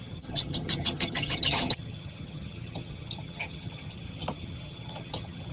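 Rapid clicking of a utensil whisking liquid against a ceramic bowl for about a second and a half, followed by a few faint scattered clicks while the mixture is poured.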